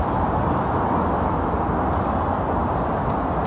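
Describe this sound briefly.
Steady outdoor background rumble with no distinct event, even in level throughout.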